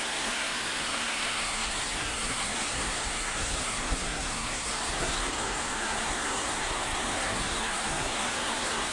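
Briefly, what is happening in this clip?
Steady rushing of a waterfall and stream, with a few light knocks scattered through it.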